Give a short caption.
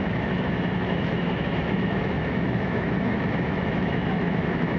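JR East E4 Series Max Shinkansen running at speed through a long tunnel, heard from inside the passenger car: a loud, steady running noise with a constant low hum and a higher steady tone over it.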